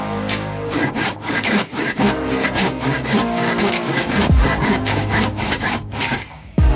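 Hand saw cutting into a wooden block, back-and-forth strokes rasping through the grain.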